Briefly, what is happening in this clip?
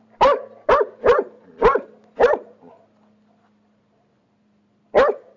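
Basset hound barking at a lizard.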